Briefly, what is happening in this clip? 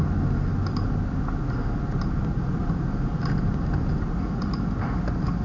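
Computer keyboard typing: scattered, irregular keystrokes over a steady low background noise.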